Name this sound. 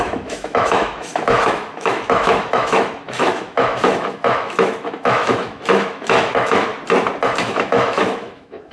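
ratchet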